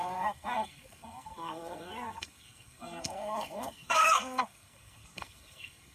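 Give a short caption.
A white domestic hen clucking while it feeds from a toddler's hand.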